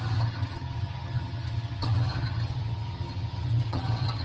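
XY-70BF automatic auger-filler sachet packaging machine running: a steady low hum with a short mechanical clack about every two seconds, once per packing cycle as the sealing jaws close and a filled stick sachet is cut off.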